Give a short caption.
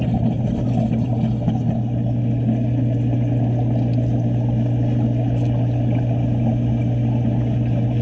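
Steady low machine hum with a continuous rushing noise, unchanging throughout.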